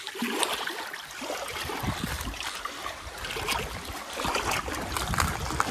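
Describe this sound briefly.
Small waves lapping and splashing against a rocky lake shore, a low, even wash of water with scattered small splashes.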